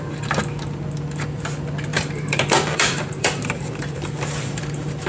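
Plastic front faceplate of a Lenovo desktop case being pressed back onto the chassis, with three sharp plastic clicks a little over two and a half to three and a half seconds in as it snaps into place. A steady low hum runs underneath.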